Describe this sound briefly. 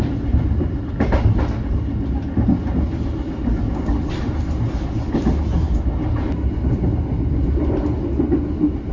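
Steady low rumble of a moving passenger train, heard from inside a business-class coach of the KA Malabar, with occasional sharp wheel clacks on the rails.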